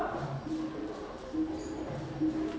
Havana, Cuba - Santería drumming
Drumming on 3rd floor of an apartment building, heard from street outside. Zoom H2.
La Habana, Cuba